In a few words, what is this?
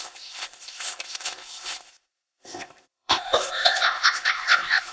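laughter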